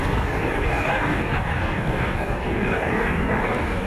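Steady jet noise from a formation of six F/A-18 Hornet fighter jets flying overhead, a continuous low rumble with no clear pitch.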